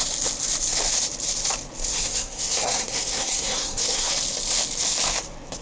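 Bubble wrap crinkling and rustling as it is handled and pulled open by hand, with many small crackles; it dies down near the end.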